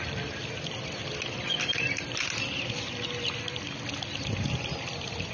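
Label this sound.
ambience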